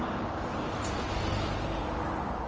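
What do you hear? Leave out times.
Steady city traffic noise: the engines and tyres of passing cars.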